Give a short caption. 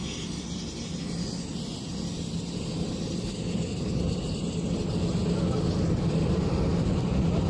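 Aircraft engine running on an airport apron.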